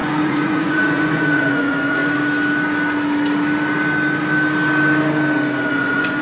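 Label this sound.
vacuum cleaner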